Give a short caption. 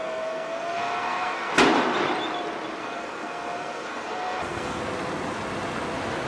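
Heavy-haul truck with a multi-axle low-loader rolling slowly past, its engine running steadily.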